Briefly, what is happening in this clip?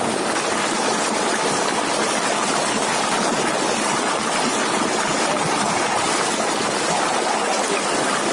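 Frogs calling in a flooded rice paddy over a steady hiss.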